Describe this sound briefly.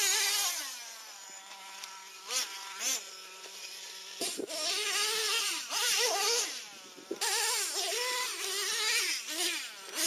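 Traxxas T-Maxx nitro RC truck's modified 3.3 two-stroke glow engine, with a drilled-out resonator pipe, revving up and down in quick bursts as the truck is driven hard.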